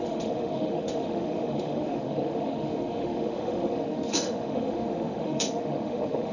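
Running forge giving a steady low rush, with a few sharp metallic clinks and knocks as a hot round steel bar is laid on a steel swage block and a handled punch is set on it. The loudest knock comes about four and a half seconds in, another a second later.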